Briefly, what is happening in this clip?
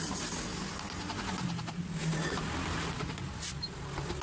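Hand-tool clicks, metal clinks and scraping from the cylinder barrel of a Kawasaki Ninja RR two-stroke engine being loosened and worked off the crankcase, leaving the piston bare. Sharp knocks and quick runs of ticks come in clusters, with a steady low hum underneath.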